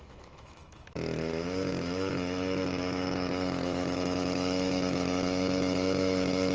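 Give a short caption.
Radio-controlled model biplane's small engine running steadily.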